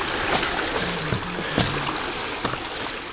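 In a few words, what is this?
stream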